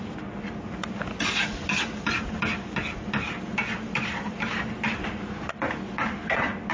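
Metal fork scraping and stirring scrambled egg yolks in a stainless steel frying pan, in quick repeated strokes of about two or three a second, loudest about six and a half seconds in.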